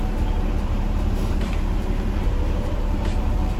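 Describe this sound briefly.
Double-decker bus's diesel engine running close by, a steady low rumble with street traffic behind it.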